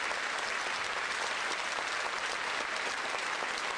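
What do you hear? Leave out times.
Large audience applauding steadily.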